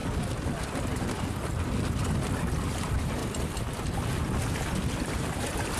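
Strong wind buffeting the microphone in a steady low rumble, over the wash of choppy water.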